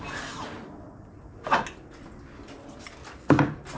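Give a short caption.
Handling noise of a spirit level and chisel against a timber window frame: three sharp knocks.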